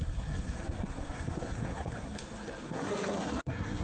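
Wind buffeting the camera microphone in a steady low rumble, with sea water washing over the rocks; a rushing swell about three seconds in, then the sound cuts out for an instant.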